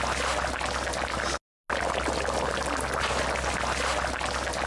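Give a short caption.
Rohu fish curry in coconut-milk gravy, with kumro bori, bubbling at a simmer in the pot: a dense crackle of small bursting bubbles.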